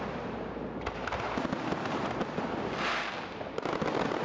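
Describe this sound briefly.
Fireworks display fired from ground level: continuous dense crackling and popping of small shells and crackling stars.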